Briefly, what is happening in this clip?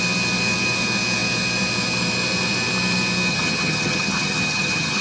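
Showa power tilt-and-trim unit from a 2000 Evinrude 70 hp outboard, its electric motor and hydraulic pump running with a steady whine as the tilt ram extends upward toward full travel.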